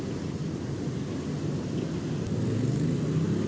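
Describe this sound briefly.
Road traffic: a steady rumble of passing vehicles.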